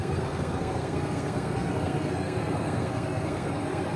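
Shacman tractor truck's diesel engine idling steadily, heard from inside the cab.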